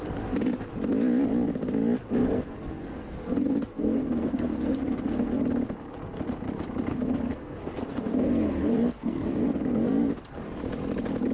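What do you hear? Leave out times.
Dirt bike engine revving up and dropping back over and over as the throttle is worked over rocky ground.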